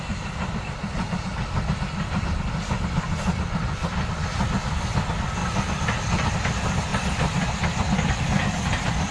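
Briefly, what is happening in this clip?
Steam locomotive with an LMS tender hauling a train of coaches past.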